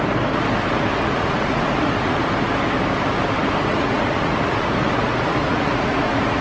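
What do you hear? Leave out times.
Britânia Mega Turbo 40 pedestal fan (130 W, 40 cm, nearly straight blades) running at top speed: a loud, steady rush of air with a faint low hum underneath.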